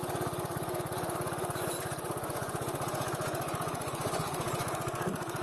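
Small engine idling steadily close to the microphone, with a fast, even chugging beat.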